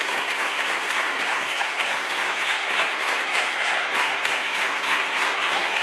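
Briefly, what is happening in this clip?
Senators applauding together in a standing ovation: dense, steady clapping with no break.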